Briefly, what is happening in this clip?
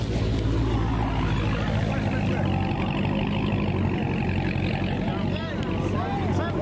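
A Dodge V8 muscle car revving hard in a burnout, tyres spinning and smoking.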